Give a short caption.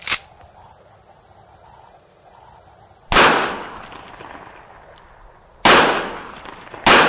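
Gunshots with a long echoing decay.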